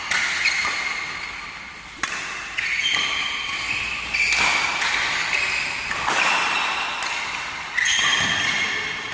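Badminton doubles rally: rackets striking the shuttlecock in a string of sharp smacks about one to two seconds apart, with short high squeaks between them, typical of shoes on the court mat.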